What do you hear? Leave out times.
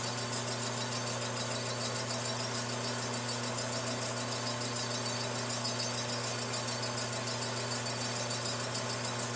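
Metal lathe running and facing the gasket surface of a 50cc two-stroke cylinder head flat, a steady machine drone with a high hiss.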